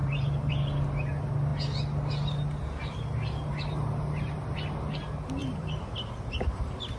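Small birds chirping over and over in short, quick, falling notes, over a steady low hum that stops about five and a half seconds in. A single knock sounds near the end.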